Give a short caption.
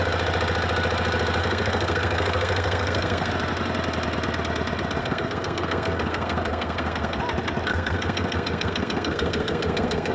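Single-cylinder diesel engine of a Kubota RT140 walking tractor running steadily with a fast, even knock of firing strokes.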